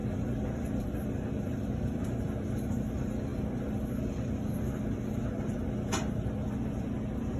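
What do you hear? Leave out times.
Steady low mechanical hum of a running machine.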